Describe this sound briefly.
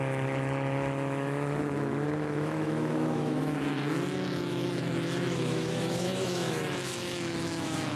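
Hydro 350 race boat's engine running loud.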